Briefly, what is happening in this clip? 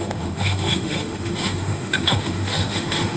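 Scattered small clicks and scrapes of a hand groping inside a hole in rough coral rock, rubbing and knocking against the stone.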